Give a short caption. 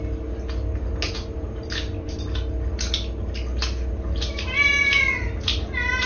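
Crisp crunching and clicks of fuchka shells being bitten and chewed.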